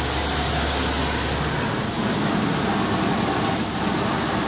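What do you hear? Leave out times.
Water jets of a touch-free automatic car wash spraying onto the car, heard from inside the cabin as a steady rushing hiss over a low rumble.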